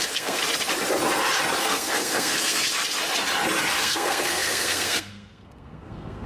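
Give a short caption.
Compressed-air blow gun hissing as it blows dust out of the air filter housing.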